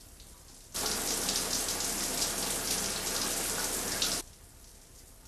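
Shower spray running: a steady rush of falling water that cuts in sharply about half a second in and stops abruptly about four seconds in. Before and after it there is only a faint steady hiss.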